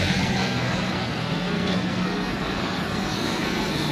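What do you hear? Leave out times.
Motorcycle engine running steadily on the road, with a low engine hum under a rush of road and wind noise.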